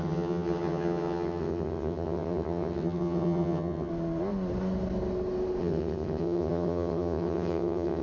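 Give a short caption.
Kawasaki ZX-6R inline-four engine heard from the rider's seat while riding.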